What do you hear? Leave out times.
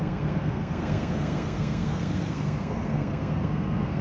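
Large car ferry Superferry's engines giving a steady low drone as it arrives in port, mixed with water wash and wind buffeting the microphone.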